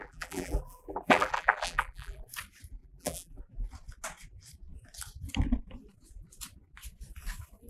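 Sheets of paper and cardboard rustling and crinkling as they are handled and bent, mixed with scratchy pencil strokes, in irregular short sounds with no steady rhythm.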